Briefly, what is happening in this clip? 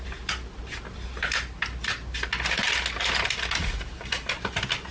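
Paper packaging being handled and unfolded: scattered crinkles and clicks.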